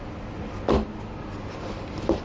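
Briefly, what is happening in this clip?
Books and spiral notebooks being handled and set down on a wooden desk.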